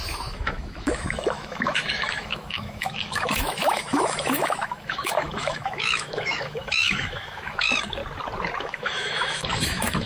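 Shallow seawater splashing and sloshing as people wade through it and oysters are lifted out dripping, in short irregular splashes.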